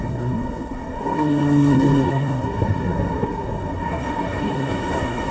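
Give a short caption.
Male Indian peafowl (peacock) calling.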